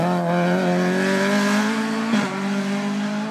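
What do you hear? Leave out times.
Rally car engines revving hard as cars go through a stage, pitch climbing and dropping again several times with gear changes and lifts.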